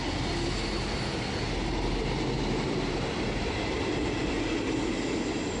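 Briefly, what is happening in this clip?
South Western Railway Class 159 diesel multiple units on the move.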